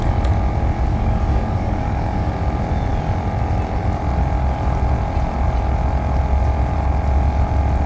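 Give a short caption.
Steady low motor hum with a faint steady whine over it.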